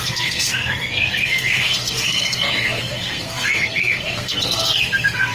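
Many caged songbirds chirping and calling over one another, with short rapid trills about one and a half seconds in and again near the end. Under them runs a steady low hum.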